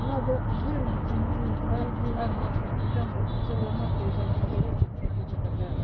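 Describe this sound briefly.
Riding inside a moving city bus: a steady low engine and road rumble, with passengers talking in the background.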